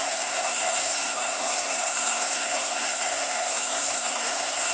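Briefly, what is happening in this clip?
Nitro two-stroke glow engine of a Tamiya TGX 1/8 RC car running steadily with a high-pitched buzz.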